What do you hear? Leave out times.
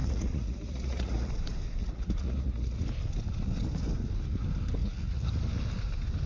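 Wind buffeting an action camera's microphone during a fast mountain-bike descent, over tyres running on dirt, with many short clicks and rattles from the bike going over bumps.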